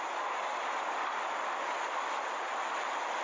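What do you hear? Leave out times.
Category 5 hurricane winds and driving rain: a loud, steady rushing noise without let-up.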